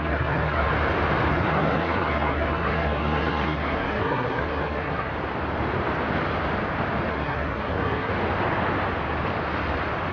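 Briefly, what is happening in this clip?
A steady low engine hum under a continuous outdoor rushing noise.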